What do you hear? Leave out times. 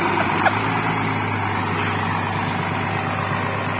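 Deutz-Fahr Agrotron tractor's diesel engine running steadily as the tractor moves slowly into position.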